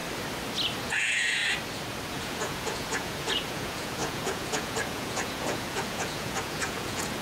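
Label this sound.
squirrel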